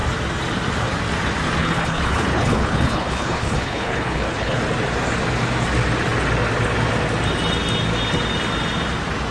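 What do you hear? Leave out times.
Steady din of a crowded temple: many people murmuring and moving, with no single voice standing out.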